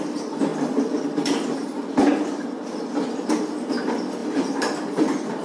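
Hand pallet jack loaded with stacked concrete blocks being pulled across a hard floor: a steady rolling rumble from the wheels, with irregular clacks and knocks as the load rattles, one louder knock about one and a half seconds in.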